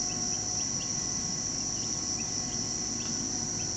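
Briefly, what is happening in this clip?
Steady, high-pitched chorus of insects, likely crickets, droning without a break, with a few faint ticks or taps here and there.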